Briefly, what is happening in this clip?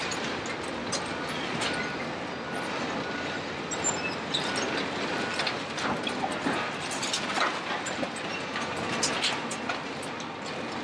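Concrete building demolition by heavy machinery: chunks of concrete and rebar cracking, knocking and clattering down as an excavator's demolition grapple tears at the wall, over the machines' engines.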